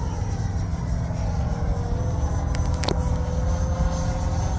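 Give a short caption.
Electric ducted fan of an RC jet running in flight overhead, a steady whine over a low rumble.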